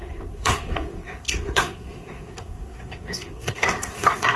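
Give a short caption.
Hard plastic toy pieces clicking and knocking as a child handles a plastic caterpillar toy: several sharp separate clicks.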